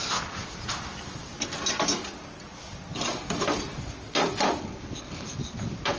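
Metal camping gear being handled: light clinks and knocks as a brass alcohol stove, steel rods and a small aluminium fuel bottle are lifted out of a stainless-steel windscreen stand and set down on a metal table. Two sharp knocks come close together about halfway through, and another near the end as the bottle is put down.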